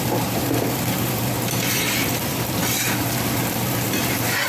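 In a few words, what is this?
stir-frying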